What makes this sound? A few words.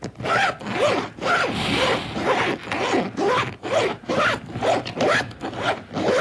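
scratching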